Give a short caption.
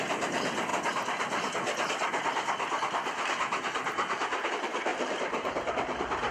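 Canadian National 2-6-0 steam locomotive No. 89 working hard past with a train, a fast, even beat of exhaust chuffs over steady steam hiss.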